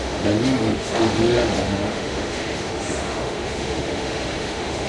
Ackerstraße, Mitte, Berlin, Deutschland - Ackerstraße, Berlin - LAN party in a youth centre
Ackerstraße, Berlin - LAN party in a youth centre. The teenagers play a game called 'Battlefield 1942'. Still open in 2006, the youth centre is closed by now.
[I used an MD recorder with binaural microphones Soundman OKM II AVPOP A3]
Deutschland, European Union, 6 February 2006